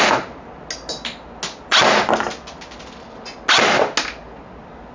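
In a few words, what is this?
airsoft gun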